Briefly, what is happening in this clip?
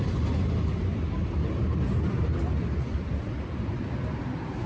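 Busy city street ambience: road traffic running past, with people's voices nearby.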